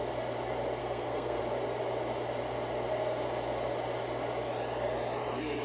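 Steady background noise of a large sports arena: a low, even hall murmur with a faint electrical hum. About five and a half seconds in, it gets louder and held pitched tones come in.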